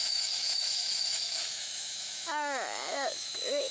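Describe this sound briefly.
Electric Belt CP radio-controlled helicopter in flight, its motor and rotor giving a steady high-pitched whine.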